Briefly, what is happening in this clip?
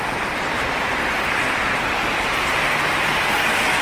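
Car traffic on a wet, snowy road.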